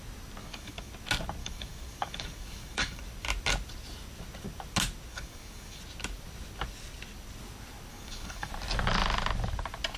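Hard plastic toy parts clicking and knocking as they are handled: a handful of sharp single clicks, then a scraping rustle for about a second near the end as the toy jeep is moved.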